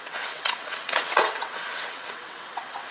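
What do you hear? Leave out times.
Rottweiler gnawing a raw lamb shank.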